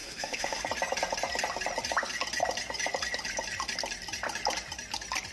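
Metal balloon whisk beating a raw egg and oil in a bowl: rapid, even clicking and scraping of the wires against the bowl, starting a moment in.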